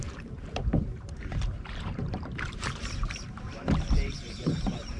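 Sea water sloshing and slapping against a kayak hull on choppy water, with a few louder splashes or knocks about a second in and again near four seconds.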